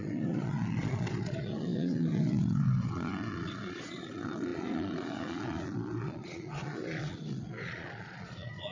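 Motocross dirt bike engines revving on the track, with one engine's note falling in pitch about one and a half to three and a half seconds in as the rider backs off the throttle.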